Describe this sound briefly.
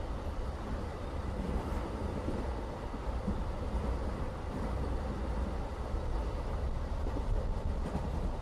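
Running noise heard inside a BLS passenger coach: a steady rumble of wheels on rail with a couple of faint clicks.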